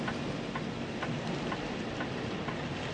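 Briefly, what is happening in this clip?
Semi truck's diesel engine running at low speed, heard from inside the cab.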